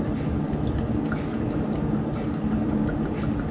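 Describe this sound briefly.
Cooking oil poured from a bottle into an empty nonstick pan.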